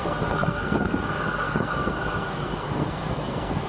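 Steady low drone of trains idling in a large railway station, with a steady high whine above it that fades out about halfway through.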